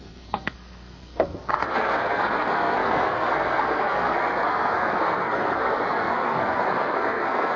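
Snooker cue tip clicks on the cue ball, the cue ball clicks into the object ball, and a ball knocks in the pocket. Then the audience breaks into loud, steady applause as the break passes a century.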